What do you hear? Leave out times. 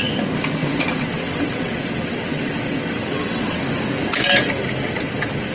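Electric drill running as its bit bores into a small steel piece held in pliers, with scattered sharp metallic clinks and scrapes of the bit, the workpiece and the pliers.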